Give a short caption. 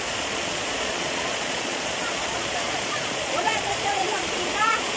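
Heavy tropical rain falling in a steady, even hiss.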